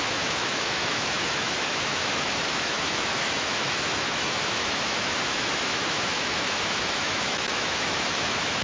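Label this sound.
tape static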